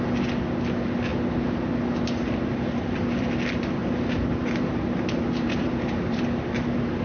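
Budgie moving about its cage: a string of irregular light clicks and scratches over a steady low hum.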